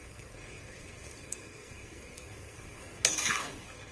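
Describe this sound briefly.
A metal spoon stirring and scraping thick masala gravy in an aluminium kadai while it sizzles, with frequent clicks against the pan.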